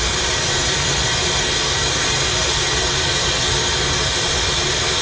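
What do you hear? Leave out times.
Glassblowing bench torch burning with a steady rushing hiss while a glass piece is turned in its flame.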